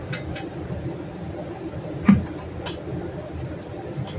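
A few light clicks and one louder knock about two seconds in, as a rubber bow roller is handled and fitted by hand onto a boat trailer's metal bow stop bracket.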